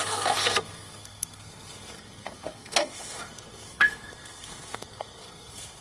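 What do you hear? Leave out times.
Molten aluminum sizzling and crackling as it runs down into the soil of a fire ant mound.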